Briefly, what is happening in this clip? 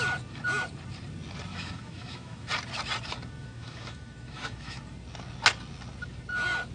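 Radio-controlled scale wheel loader and truck running in bursts, a whirring hiss of small electric motors and gearing that starts and stops as they are driven.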